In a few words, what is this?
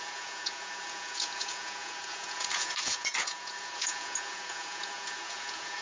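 food handling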